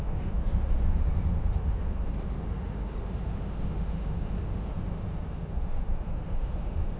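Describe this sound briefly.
Volvo FH Aero truck heard from inside the cab while cruising at about 50 km/h on a wet road: a steady low rumble of diesel engine and tyres, with a few faint clicks and knocks.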